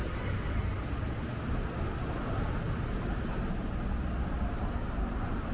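Busy city street ambience: a steady rumble of road traffic under a general wash of street noise.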